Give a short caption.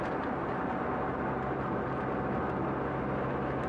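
Car interior while driving: a steady hum of road and tyre noise with a constant low engine note.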